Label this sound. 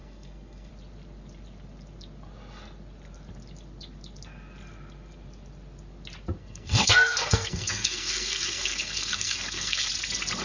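water tap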